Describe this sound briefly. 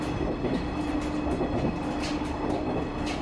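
Diesel railcar on the move, with wheels clicking over rail joints throughout.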